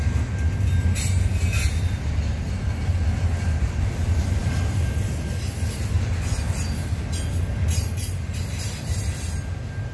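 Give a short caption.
CN freight train rolling past on the rails.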